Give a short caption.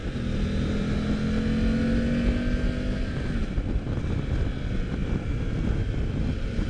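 Triumph Tiger 900 Rally Pro's three-cylinder engine revving up under riding.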